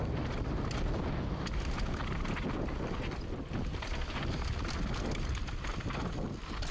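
A downhill mountain bike descends a rough, rocky trail at speed. Wind rushes over the action-camera microphone while the tyres crunch over rock and the bike rattles, with many quick sharp knocks and a heavier jolt at the very end.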